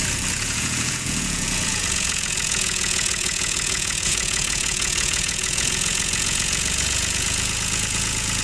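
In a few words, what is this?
tractor engine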